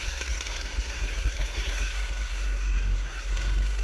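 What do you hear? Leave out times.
Go-kart engine heard from onboard, its pitch rising and falling with the throttle, under heavy wind buffeting on the camera microphone.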